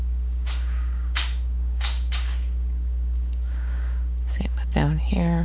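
A few short strokes of a brown Giorgione coloured pencil shading on a colouring-book page, then a brief low murmur of a woman's voice near the end.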